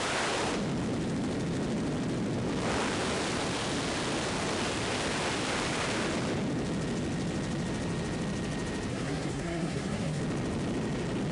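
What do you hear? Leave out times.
Helicopter in flight heard from inside: a loud, steady rush of engine, rotor and wind noise.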